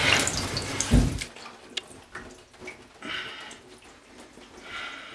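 Water dripping and splashing in a bathtub as a wet kitten is handled, with a thump about a second in. After that it is nearly quiet, with a couple of faint soft rustles as a towel is rubbed over the kitten.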